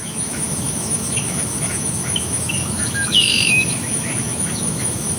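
Outdoor ambience of birds chirping over a steady, high-pitched chirring of insects, with a louder bird call about three seconds in.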